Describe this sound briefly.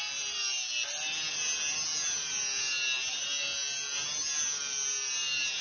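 Electric angle grinder running against the steel blade of a knife, grinding it with a steady high whine and a wavering grinding pitch.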